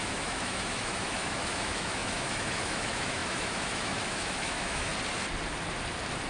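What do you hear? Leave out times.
Heavy rain falling, a steady dense hiss.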